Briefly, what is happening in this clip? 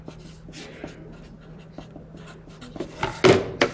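Writing on paper by hand: faint scratching and light ticks.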